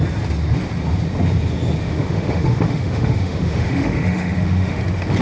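Streetcar rolling along the track: a steady low rumble of wheels and running gear, with a couple of sharp clicks from rail joints and a thin high wheel squeal coming in near the end.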